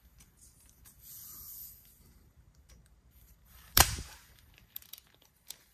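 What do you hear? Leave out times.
Slap bracelets being unrolled and snapped: six sharp snaps of the spring-steel bands flipping straight or curling round the wrist, with soft rustling of the bands being handled between them.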